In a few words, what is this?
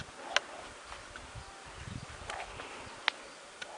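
cat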